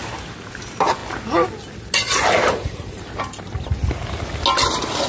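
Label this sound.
ladle in pot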